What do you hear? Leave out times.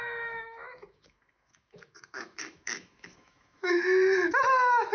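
A woman's wordless vocal reaction to a scratch card that has not won: short laugh-like bursts and long, slowly falling wails.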